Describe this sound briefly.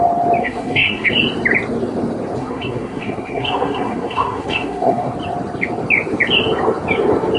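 Birds giving short, sharp chirping calls.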